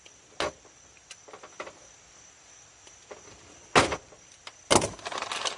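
Hands handling wires and wire-nut connections inside an air conditioner condenser's metal control panel: scattered clicks and knocks, a louder knock about three and a half seconds in, then a crackling rustle of wires being moved near the end.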